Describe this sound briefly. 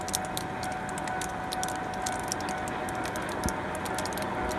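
A distant MCR800 rotary snowplow approaching along the track, its machinery a low drone that grows slowly louder, under a constant fine crackle of tiny clicks.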